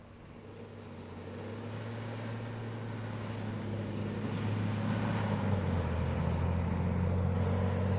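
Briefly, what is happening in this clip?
City transit bus going by and pulling away.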